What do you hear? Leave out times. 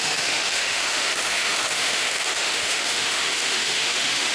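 O gauge model passenger train running steadily past on Lionel track: a continuous mechanical rolling noise of wheels on the rails and the locomotive's motor.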